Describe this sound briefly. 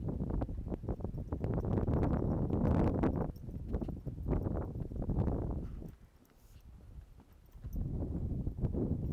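Footsteps knocking on wooden boardwalk planks, mixed with heavy rumbling close to the camera's microphone.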